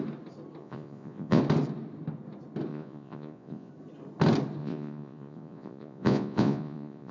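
Fireworks exploding across a city: a series of sharp bangs with echoing tails over a steady low background noise. The loudest come as a pair about one and a half seconds in, a single bang near the middle and another pair near the end, with fainter pops between.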